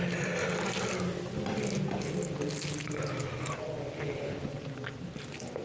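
Close-miked wet eating sounds: chewing with mouth clicks and smacks, with a wetter, louder stretch from about half a second to a second in.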